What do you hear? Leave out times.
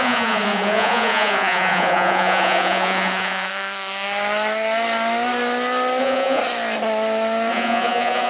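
Several hillclimb race cars driven flat out one after another. Their engines rev hard and rise in pitch, dropping sharply at each gear change or lift.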